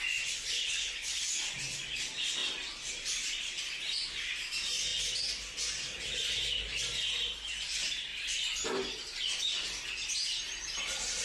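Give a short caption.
Many budgerigars chirping and chattering continuously.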